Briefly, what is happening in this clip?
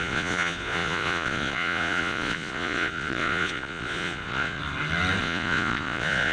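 Yamaha YZ125 two-stroke motocross engine revving hard up and down through the gears, heard from the rider's own bike.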